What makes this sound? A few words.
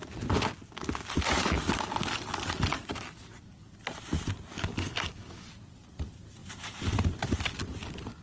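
water pouring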